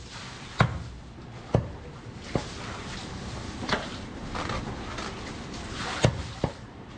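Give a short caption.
A large butcher's knife chopping goat meat against a round wooden chopping block: about eight sharp, unevenly spaced chops over a steady background hum.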